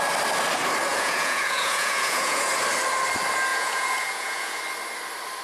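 ScotRail Class 380 electric multiple unit running through the station at speed without stopping: a loud rush of wheels on rail with a steady electric whine, dying away gradually after about four seconds.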